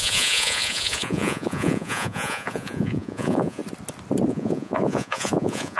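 Knife cutting bone-in veal on a wooden cutting board, with a few sharp knocks of the blade on the board in the second half. A brief hiss about half a second in.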